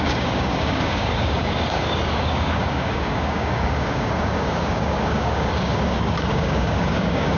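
Water rushing strongly in a stream or channel, a steady noise that grows louder near the end, the flow swollen by recent rain. A few faint clicks sound over it.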